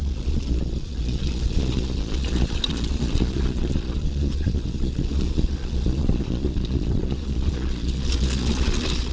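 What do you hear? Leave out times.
Mountain bike descending a dirt singletrack at speed: heavy wind buffeting on the microphone over the rumble of the Schwalbe Nobby Nic 29er tyres, with scattered clicks and rattles from the bike on bumps.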